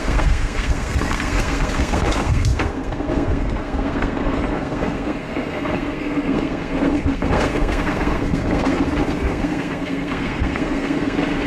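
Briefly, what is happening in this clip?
Mountain bike rolling downhill on a dirt trail.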